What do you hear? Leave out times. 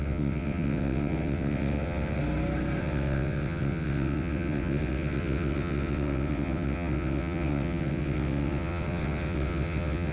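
Polaris Sportsman 1000XP ATV's twin-cylinder engine revving up and down again and again, working through deep mud and water.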